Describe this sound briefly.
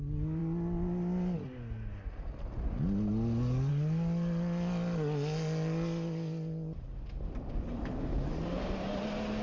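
A Yamaha side-by-side and other cross-country rally cars at full throttle on dirt tracks. The engines rise in pitch, drop at each gear change and rise again, over and over, across several edited passes.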